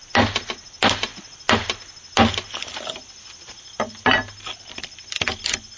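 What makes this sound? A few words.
mallet and chisel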